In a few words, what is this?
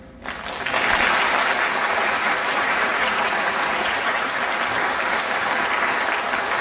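audience applause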